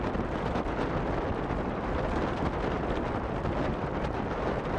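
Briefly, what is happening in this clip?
Steady wind rushing over the microphone of a camera moving with a four-dog sled-dog team, with a low rumble underneath that doesn't let up.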